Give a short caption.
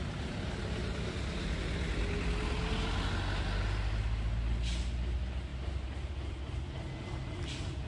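Heavy diesel recovery trucks running hard under load as they pull an overturned truck with steel cables.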